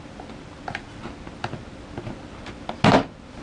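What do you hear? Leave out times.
Small clicks and knocks of cables and connectors being handled on a tabletop.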